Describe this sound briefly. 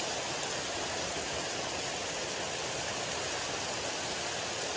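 Water gushing steadily from inlet spouts into a concrete trout pond, mixed with the splashing of trout thrashing at the surface for feed.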